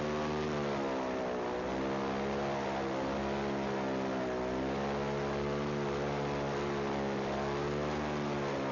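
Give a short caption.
Airboat engine and propeller running loud, the pitch rising and falling again and again as the throttle is worked.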